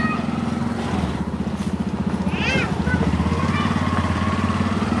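Baby macaque giving short high squeaks: a brief one at the start and a clearer one about two and a half seconds in that rises and falls in pitch. A steady low hum runs underneath.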